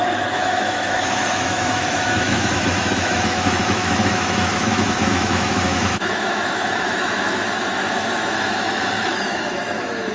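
Small vacuum cleaner running steadily with weak suction because it is clogged, its sound shifting abruptly about five and a half seconds in.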